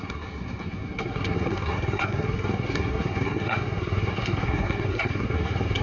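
Kubota walk-behind taro planter's small engine running steadily, a little louder about a second in, with a sharp metallic clack about every second and a half as the planting mechanism cycles.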